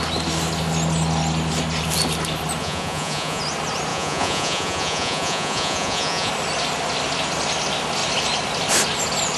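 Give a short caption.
Outdoor garden ambience: small birds chirping and twittering over a steady low hum, with a couple of sharp clicks.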